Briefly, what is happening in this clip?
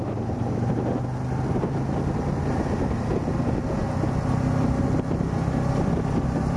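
A road vehicle's engine running steadily at cruising speed, with wind rushing over the microphone.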